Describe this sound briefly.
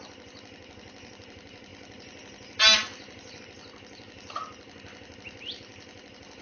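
A peahen gives three short, loud calls.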